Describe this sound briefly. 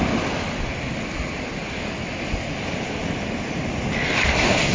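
Small ocean waves breaking and washing up a sandy beach.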